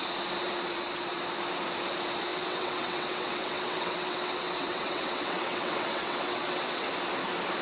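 Plastic sheet extrusion line running: a steady loud machine noise from its drive motors and gearboxes, with a constant high-pitched whine and a fainter low hum over it.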